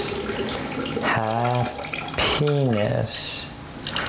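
Water running steadily from a bathroom tap into a sink.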